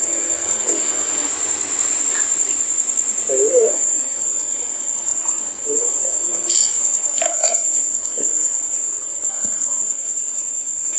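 Night insects chirring in one unbroken, high-pitched steady trill, with faint indistinct voices underneath, briefly louder about three and a half seconds in, and a few light clicks a little past the middle.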